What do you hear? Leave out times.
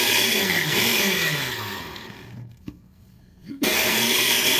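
Scattered clicks and knocks of kitchen handling.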